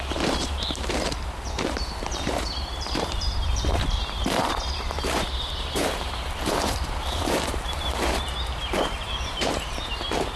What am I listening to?
Walking on a gravel forest road. River noise nearby.